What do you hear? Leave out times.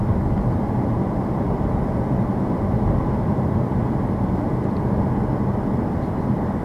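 Steady road and tyre noise of a car driving on a snow-covered road, heard from inside the cabin.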